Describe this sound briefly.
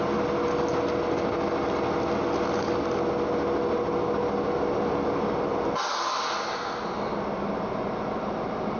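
JR Hokkaido H100 series diesel railcar standing at the platform with its engine running, a steady hum.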